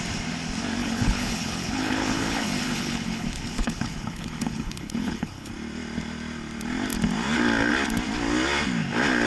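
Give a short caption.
Motocross bike engine, heard from on board, revving hard and falling off again and again as the rider accelerates, brakes and shifts around the track.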